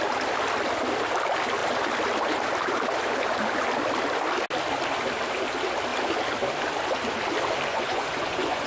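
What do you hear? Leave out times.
Steady rushing and trickling of a flowing stream.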